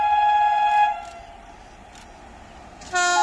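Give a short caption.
WAP-7 electric locomotive's two-tone horn sounding.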